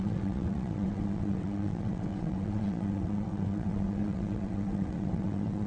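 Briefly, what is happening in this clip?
Steady low mechanical hum holding one constant pitch, like a running appliance or motor.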